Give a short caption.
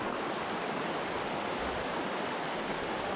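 Shallow river rushing steadily over cobbles and riffles.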